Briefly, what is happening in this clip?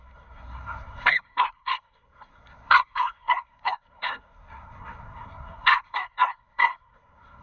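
Border terrier yapping excitedly while playing with other dogs.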